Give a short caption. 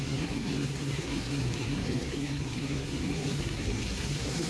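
Steady engine and tyre drone heard inside a car cabin while driving on a wet road.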